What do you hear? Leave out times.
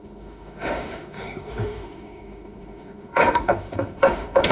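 Cookware clatter.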